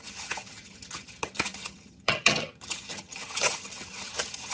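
Plastic bubble wrap crinkling and rustling as it is pulled open by hand, in a run of short crackles that is loudest a little before halfway.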